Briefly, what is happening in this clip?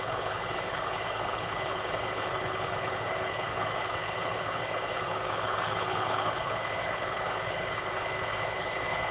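Milling machine spindle running steadily while a 13/64 drill bit peck-drills holes in thick aluminium plate, with a steady high whine over the machine noise.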